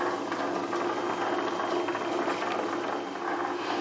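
Hendey engine lathe running in back gear, a steady mechanical hum of motor and gearing. It is set up for thread cutting at 12 threads per inch, with the half nuts engaged on the lead screw.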